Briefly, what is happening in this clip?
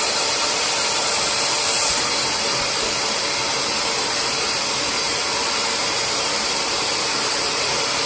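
Bissell SpotClean Pro spot cleaner's 750 W suction motor running steadily with a high whine as its hand tool extracts water from wet upholstery fabric. The suction sound shifts slightly a few times as the tool moves.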